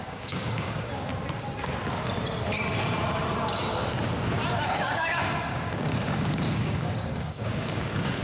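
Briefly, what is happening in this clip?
Basketball bouncing on a wooden court floor during play in a large indoor hall, the dribbles and bounces coming as repeated short knocks, mixed with players' voices.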